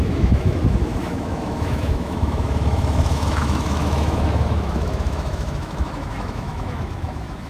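A golf cart's engine running steadily as it passes, dying away about two-thirds of the way through.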